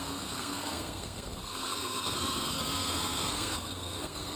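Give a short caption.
X525 quadcopter's motors and propellers whining steadily as it flies, heard from the camera on its own frame along with wind noise.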